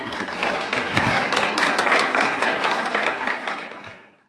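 Audience applauding, many hands clapping together; the applause cuts off suddenly near the end.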